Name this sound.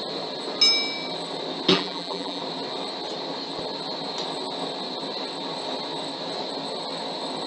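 hammer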